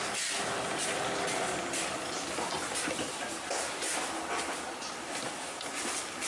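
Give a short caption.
Halogen convection oven running with its lid on: a steady fan whir, with a few light clicks.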